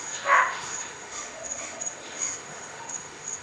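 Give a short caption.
Dogs barking.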